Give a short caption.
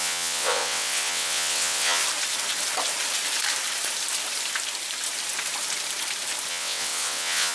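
Steady rain falling, an even hiss with many sharp individual drop hits scattered irregularly throughout.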